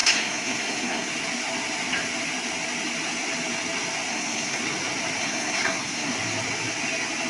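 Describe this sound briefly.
A sawmill band saw runs with a steady hum, its blade ripping lengthwise through a log.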